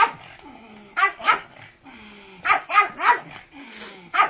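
Pug barking in quick runs of two or three short barks, four runs in all, with fainter low falling notes between the runs.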